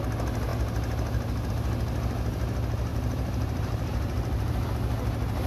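Paddy threshing machine running under load as rice stalks are fed in: a loud, steady mechanical drone with a strong low hum from its belt-driven threshing drum and power unit.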